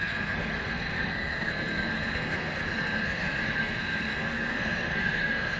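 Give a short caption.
WANLONG PLC-600 bridge saw for stone.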